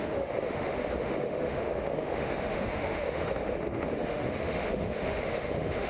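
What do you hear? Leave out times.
Steady rush of air and airframe noise from a Skywalker 1900 RC plane in flight, picked up by its onboard GoPro camera.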